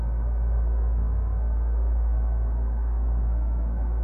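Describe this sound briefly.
A room air-conditioning unit running: a steady low rumble with an even hiss and a faint steady whine over it.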